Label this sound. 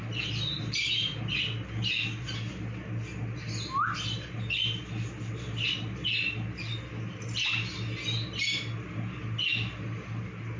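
parrot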